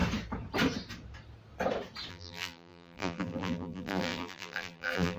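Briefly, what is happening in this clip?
Wooden Wing Chun dummy (mook yan jong) struck by hands and forearms.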